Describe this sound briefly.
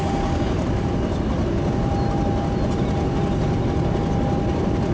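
A diesel train running on the line, with a loud, steady rumble of wheels and machinery.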